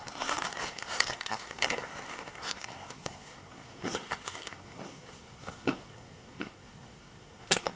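Paper burger wrapper crinkling and rustling for about three seconds as a burger is handled in it, faint. Then scattered soft mouth clicks of chewing and finger-licking.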